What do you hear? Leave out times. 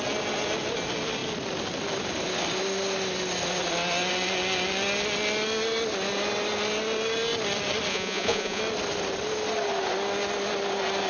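Onboard sound of a TM K9C 125cc two-stroke shifter kart engine at full racing pace. Its engine note rises and falls throughout, climbing under acceleration and dropping for braking and gear changes through the corners.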